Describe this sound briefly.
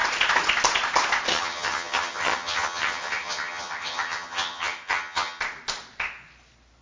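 Audience applauding.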